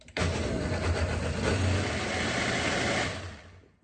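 Countertop blender motor starting suddenly and running for about three seconds, mixing a thick pão de queijo batter just after tapioca starch has been added, then winding down and stopping near the end.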